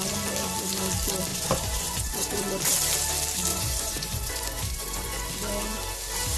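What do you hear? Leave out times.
Minced garlic sizzling in hot oil in a stainless steel pot, stirred with a spatula.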